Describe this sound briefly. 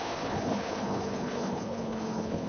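1976 Honda CB360's air-cooled parallel-twin engine running on its first start-up and being revved.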